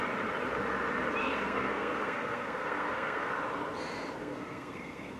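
Outdoor ambience: a steady hiss that slowly fades, with a few short bird chirps.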